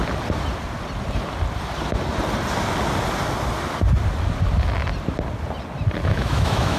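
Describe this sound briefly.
Distant fireworks going off: several sharp cracks.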